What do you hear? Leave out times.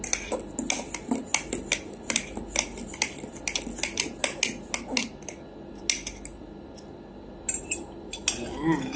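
A metal spoon clinks against a ceramic mug in quick, repeated taps as coffee is stirred.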